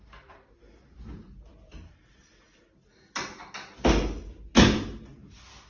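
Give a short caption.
Newly hung interior door being swung and pushed shut against its jamb, with two clusters of sharp knocks and bumps.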